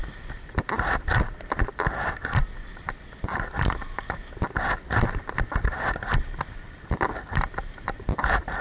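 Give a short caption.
Skis scraping and hissing over packed, rutted snow on a downhill run, with frequent irregular sharp knocks and clicks throughout.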